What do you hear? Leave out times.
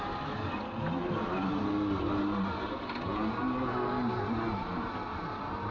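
Electric motors and gear drives of 1/10-scale RC crawler trucks whining as the trucks, towing small trailers, crawl one after another over wet river rocks, the pitch wavering up and down with throttle.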